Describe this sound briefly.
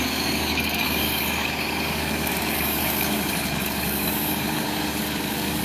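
1944 Volkswagen Schwimmwagen's air-cooled flat-four engine running steadily while the amphibious car is under way in the water.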